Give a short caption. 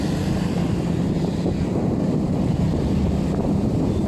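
A motor vehicle's engine running steadily with a low, even hum, heard while the vehicle travels along.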